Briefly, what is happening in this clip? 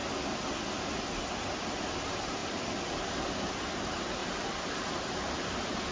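Steady rush of a waterfall pouring into its plunge pool, an even roar of water with no pitch.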